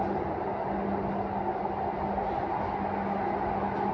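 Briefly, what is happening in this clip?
Pune Metro train running along an elevated track, heard from inside the carriage: a steady rolling noise of wheels on rail with a constant low hum and faint ticks.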